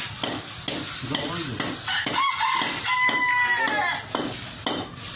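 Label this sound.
concrete trowel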